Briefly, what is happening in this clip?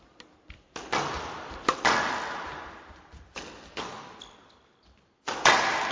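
Squash ball cracking off rackets and the walls of a glass court during a rally. The sharp hits come at an irregular pace and each rings out in a large hall.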